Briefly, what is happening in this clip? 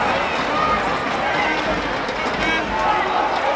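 Stadium crowd noise: many spectators' voices talking and calling at once.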